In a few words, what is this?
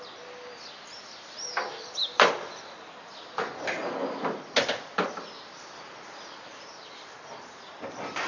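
tools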